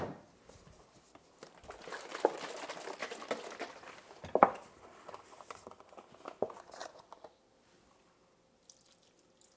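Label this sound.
refrigerator door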